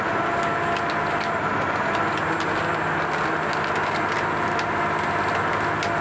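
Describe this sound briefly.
Fishing trawler's engine running steadily, heard on board, with a light clattering rattle over the hum.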